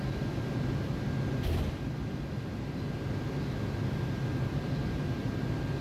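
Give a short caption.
Steady hum of a stationary subway car's ventilation and onboard equipment with its doors open.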